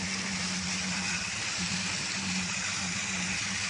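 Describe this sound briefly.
Water gushing hard from an irrigation pump set's discharge pipe: a steady dense rushing splash, with a steady low hum underneath.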